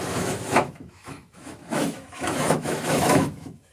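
A pencil scratching along wood in several strokes, its point riding on a steel laid on the boat's bottom planking to scribe the bottom's curve onto the centerboard box.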